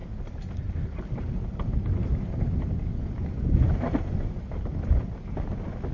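Mountain bike descending a dirt trail, heard from a helmet camera: a steady low rumble of wind on the microphone and tyres on dirt, with frequent knocks and rattles from the bike over bumps and stones, loudest about four seconds in.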